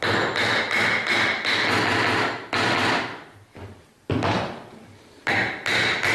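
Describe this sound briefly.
A hammer driving a hardwood batten down onto the axle ends of a bicycle wheel through drilled holes: about a dozen sharp blows in quick runs with short pauses, each ringing briefly. The snug, forced fit is what the blows are for.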